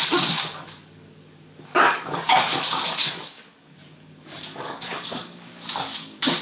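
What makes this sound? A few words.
dog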